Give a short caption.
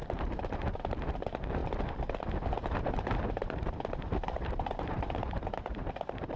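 Grey Andalusian horse cantering fast on a gravel forest track: quick hoofbeats under heavy wind rumble on the saddle-mounted microphone.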